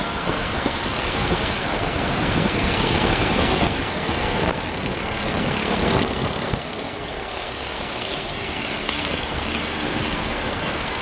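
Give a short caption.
Car moving in city traffic, heard from inside the cabin: a steady rumble of engine and tyre noise.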